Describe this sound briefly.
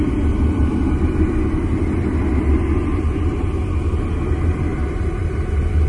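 Steady, low droning rumble with faint steady tones above it, presented as the sound of Uranus's moon Miranda: space-probe radio and plasma-wave data turned into audio.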